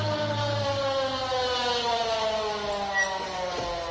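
A siren-like wail on a record: one tone rich in overtones, sliding slowly and steadily down in pitch, with a low hum under it at first and a faint knock near the end.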